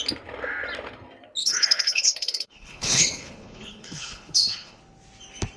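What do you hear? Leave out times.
A group of young green lovebirds chirping and screeching.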